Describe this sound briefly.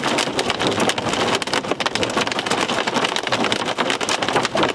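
Hailstones hitting a moving vehicle's roof and windshield, a dense, continuous clatter of many small impacts, heard from inside the cab.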